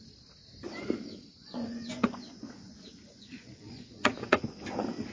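Wooden paddle stirring raw chopped meat in a large aluminium pot, with a few sharp knocks against the pot, over birds chirping.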